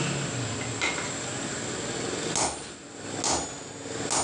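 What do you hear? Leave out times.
Hand hammer striking a red-hot iron bar on a block anvil.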